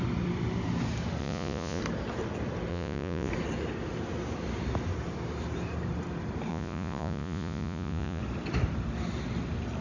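Steady low rumbling noise of wind on the microphone, with a few faint ticks.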